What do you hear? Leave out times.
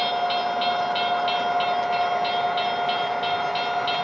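O-scale model diesel train's sound system running through a grade crossing.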